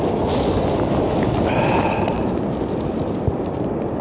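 Strong wind rumbling on the microphone over the surf of the ocean. A brief faint pitched sound comes about two seconds in, and a short low thump near the end.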